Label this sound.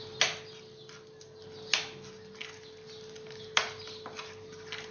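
ceramic bowl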